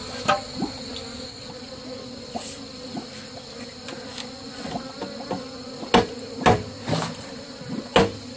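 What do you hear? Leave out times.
Machete blade chopping into the wall of a green bamboo culm to cut a hole.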